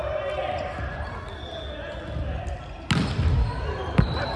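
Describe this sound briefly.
Volleyballs being struck, a few sharp smacks echoing through a large gymnasium, amid players' voices calling out on court.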